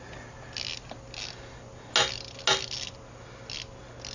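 Hand ratchet clicking in short separate strokes, with metal-on-metal tool clinks, while loosening a fastener on a Harley-Davidson Softail's exhaust. Two louder clicks come a little past two seconds in, about half a second apart.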